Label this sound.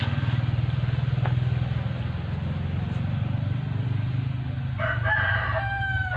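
rooster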